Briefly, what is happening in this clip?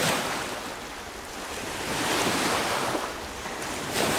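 Small lake waves washing in over a sandy shore.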